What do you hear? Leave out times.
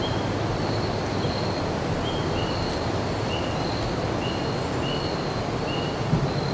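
Autumn woodland ambience.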